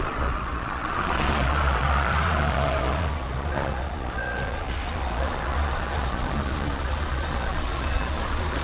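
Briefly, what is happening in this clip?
Scania S770 truck's V8 engine running steadily as the truck backs up.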